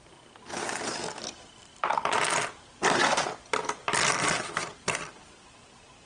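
Loose cardboard jigsaw puzzle pieces clattering into a wooden drawer of a puzzle board in about five short rattling bursts, after a few light clicks.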